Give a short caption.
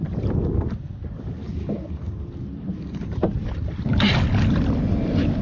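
Wind buffeting the microphone over open sea, with water sloshing against a plastic fishing kayak's hull and a few sharp knocks from gear aboard. The noise gusts up and down.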